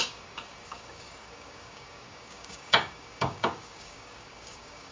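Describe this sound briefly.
Metal parts clinking and scraping as an outer tie rod end and wrench are worked into line with the steering knuckle: about seven separate sharp clinks spread out.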